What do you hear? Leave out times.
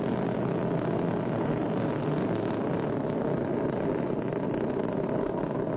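Ariane 5 ES rocket lifting off.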